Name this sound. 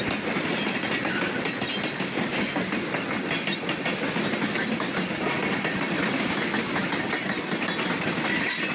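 freight train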